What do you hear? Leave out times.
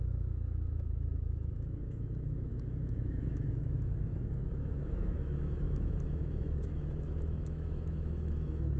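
Yamaha Aerox 155 scooter's single-cylinder engine and exhaust running under way at low speed.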